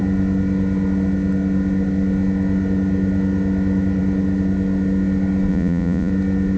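Steady electrical hum made of several constant pitches, the loudest low down, with no other sound over it.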